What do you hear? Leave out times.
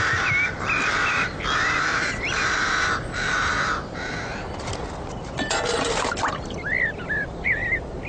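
Ravens calling.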